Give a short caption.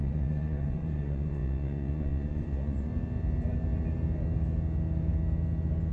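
Steady drone of an airliner's jet engines heard inside the cabin during the climb after takeoff: a deep, even hum with several steady tones running through it.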